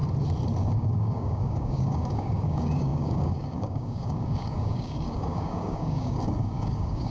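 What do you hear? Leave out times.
Cruiser skateboard wheels rolling over concrete, picked up close by a camera on the board: a steady, loud, grainy rumble.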